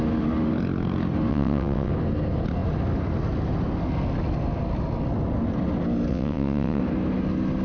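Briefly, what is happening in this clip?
Off-road enduro motorcycle engine running under way, its engine note coming and going over a steady rush of noise.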